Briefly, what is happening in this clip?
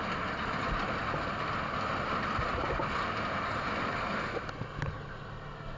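Bizon Z056 combine harvester at work cutting grain: its diesel engine runs steadily under the whir of the threshing machinery. The level and tone jump abruptly several times as the listening spot changes.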